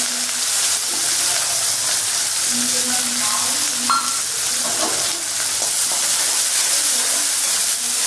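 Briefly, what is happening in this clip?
Chopped onions sizzling steadily in hot oil in a metal kadai, stirred with a metal slotted spoon that scrapes against the pan.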